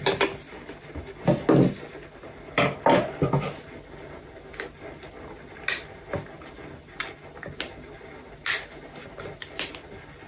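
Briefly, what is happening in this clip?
Irregular clicks, knocks and light clatter of a 500 series telephone handset being taken apart by hand: plastic mouthpiece and earpiece caps unscrewed, and the metal transmitter and receiver capsules lifted out and set down on a wooden bench.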